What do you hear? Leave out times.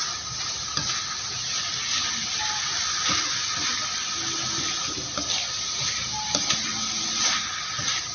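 Sweetened grated-coconut filling with a pandan leaf sizzling in a metal wok as its liquid cooks off, while a spatula stirs it, with scattered scrapes and taps of the spatula against the pan.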